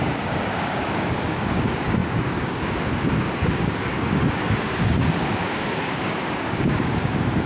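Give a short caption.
Ocean surf breaking and washing up a sandy beach, a steady rushing noise.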